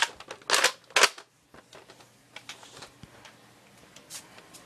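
Nerf blasters and gear being handled: a few sharp plastic clacks and short hissy bursts in the first second and a half, then faint scattered clicks and rustling.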